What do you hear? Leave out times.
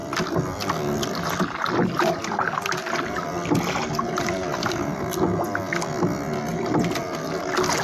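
Irregular knocks and water sounds from a small wooden outrigger fishing boat being worked at sea, over a steady low hum.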